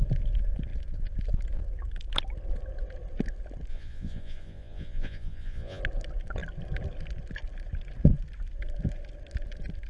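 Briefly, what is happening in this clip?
Muffled underwater sound picked up by a GoPro in its waterproof housing: water gurgling and sloshing over a steady low rumble, with many scattered clicks and knocks.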